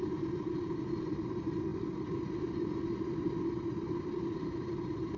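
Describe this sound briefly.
Gas forge burner running with a steady rushing rumble and a faint steady tone, heating a steel blade to normalizing temperature.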